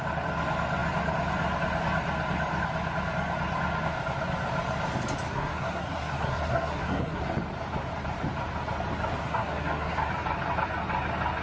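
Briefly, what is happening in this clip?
Boat's diesel engine running steadily and hard, under load as it tows a grounded lightship free.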